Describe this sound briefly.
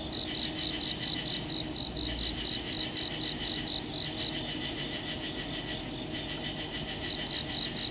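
Crickets and other insects calling in a steady, rapid high trill.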